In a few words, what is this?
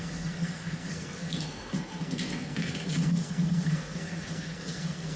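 faucet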